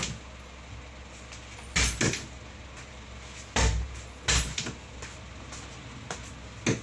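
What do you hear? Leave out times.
Boxing gloves punching a hanging heavy bag: about ten sharp thuds at uneven intervals, some coming two or three in quick succession, over a steady low hum.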